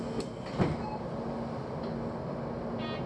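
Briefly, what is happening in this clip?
Tobu 6050-series electric train standing at a platform, heard from its cab: a steady hum with a low tone that pulses on and off.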